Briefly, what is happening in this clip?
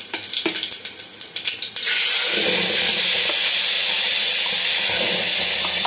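Whole spices crackling in hot mustard oil in a pressure cooker.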